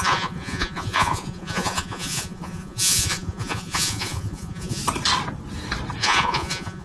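Black cardstock being handled and folded along its score lines: a few scattered soft paper taps and crackles, with a short sliding hiss about three seconds in.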